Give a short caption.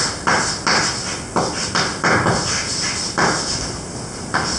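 Chalk writing on a blackboard.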